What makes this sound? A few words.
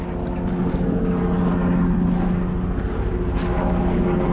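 engine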